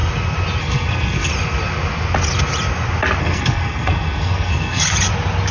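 Compact tracked mini skid steer's engine idling low and steady, with scattered faint clicks and scrapes from a hand post-hole digger working loose dirt and one sharper knock about three seconds in.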